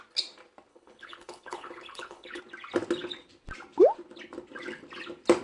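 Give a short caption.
Budgerigar scrabbling and playing on the plastic floor of its cage: scratchy rattles, small clicks and the rolling of its toy balls, with soft bird sounds in between.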